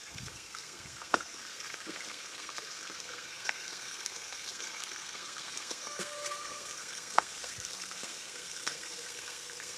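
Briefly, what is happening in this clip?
Shallow mountain stream trickling over and between rocks.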